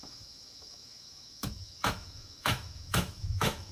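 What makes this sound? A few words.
hammer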